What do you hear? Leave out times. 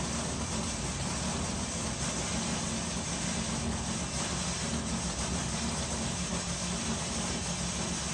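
Chrome Hemi V8 on an engine run stand, running loud and steady through open headers.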